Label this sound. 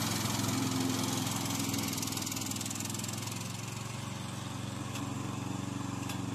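lawn mower engine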